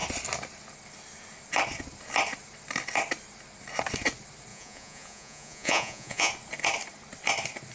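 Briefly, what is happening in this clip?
Kitchen knife dicing a carrot on a plastic cutting board.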